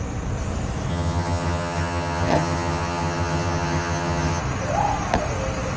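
Steady low background noise broken by one sharp, loud click nearly two and a half seconds in and a quieter click about three seconds later, with a faint brief wavering tone just before the second click.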